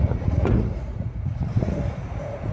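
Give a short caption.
Rear door of a 2011 GMC crew-cab pickup being shut.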